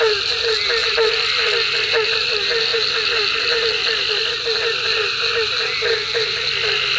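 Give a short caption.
Night chorus of pond frogs.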